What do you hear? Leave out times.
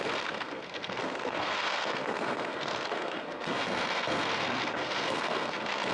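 Aerial firework shells bursting one after another, their bangs and crackle running together without a pause.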